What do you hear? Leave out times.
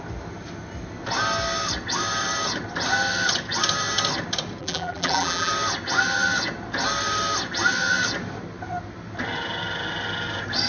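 Mimaki JV33-130 wide-format printer's print head carriage shuttling back and forth, its drive motor whining briefly with each of about ten quick passes.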